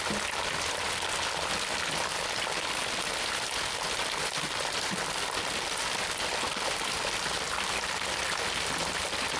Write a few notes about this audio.
early morning, Rain sound, Many leaves on the ground, Zoom H2n MS+XY